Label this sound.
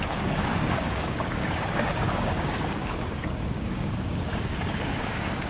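ocean waves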